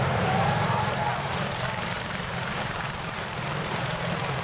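Pre-1910 board-track racing motorcycles running at speed, their engines giving a steady, rapid low rattle.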